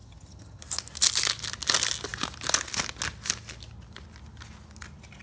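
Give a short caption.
Foil wrapper of a Match Attax trading card packet being torn open and crinkled: faint rustling.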